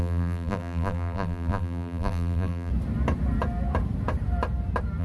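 Meat cleaver chopping roast pork and offal on a thick round wooden chopping block, sharp chops at about three a second.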